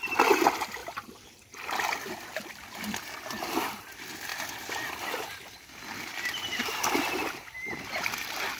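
Shallow muddy water splashing and sloshing in irregular bursts as a person wades and works by hand among water hyacinth, pulling up the plants.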